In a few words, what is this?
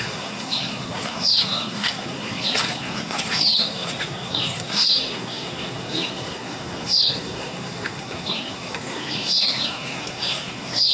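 bird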